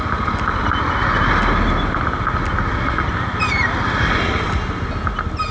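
Rusi SSX200 motorcycle ridden along a highway: steady wind rush over the helmet camera with the engine's low running drone underneath.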